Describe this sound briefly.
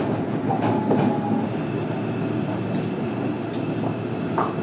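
Running sound inside a JR Kyushu 305 series electric train's motor car: a steady rumble of wheels on rail, broken a few times by the clack of rail joints, with faint whining tones from the VVVF inverter drive.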